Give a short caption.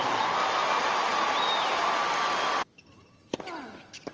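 Tennis stadium crowd cheering and applauding, with shouts rising out of it, in three loud stretches that each cut off suddenly at an edit. Between them, in quieter stretches, come sharp knocks of a tennis ball bouncing and being struck by rackets.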